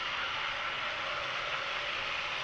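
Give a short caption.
Jalebi batter frying in a pan of hot oil.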